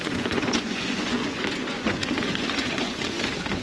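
Mountain bike riding down a dirt trail: tyres crunching and rattling over rocks and gravel, thick with sharp clicks and crackles.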